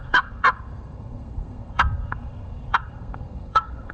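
Slate turkey pot call worked with a wooden striker. It opens with the last three notes of a fast run of yelps, then gives single sharp notes a little under a second apart, each followed by a faint tick.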